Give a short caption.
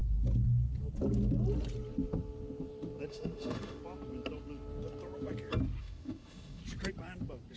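A bass being fought beside a fibreglass bass boat: low thumps and water noise as the fish jumps and thrashes.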